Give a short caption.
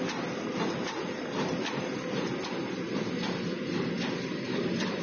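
SimSun Alpine-145 gripper-type UV spot coater running: a steady mechanical clatter with a continuous run of quick clicks as sheets feed through.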